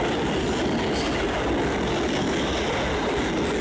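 R160 subway train running past the platform at speed: a loud, steady rumble of steel wheels on rail, with a few clacks as the wheels cross rail joints.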